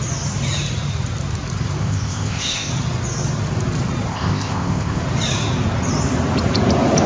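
Birds chirping: short high notes that fall in pitch, repeating every second or so, over a steady low hum.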